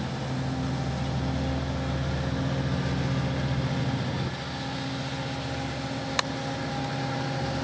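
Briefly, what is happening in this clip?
Long Island Rail Road diesel locomotive engine running with a steady low drone.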